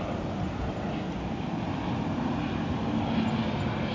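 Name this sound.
engine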